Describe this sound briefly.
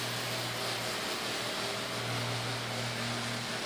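Ford TW-15 tractor's diesel engine running hard under heavy load while pulling a 7,500 kg sled, a loud, steady drone that holds its pitch.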